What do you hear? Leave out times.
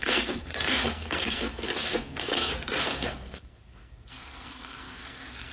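Slime being squeezed, stretched and poked by hands.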